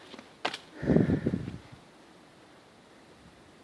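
Two short clicks, then a brief low scuffing rustle about a second in, from the handheld camera being handled or from a step on rocky ground. After that only faint outdoor background remains.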